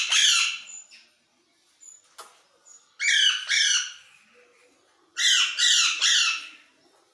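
Pet green parrot (Kashmiri mithu) squawking loudly in three bursts of harsh calls, each about a second long and made of two or three calls: at the start, near the middle and about three-quarters through.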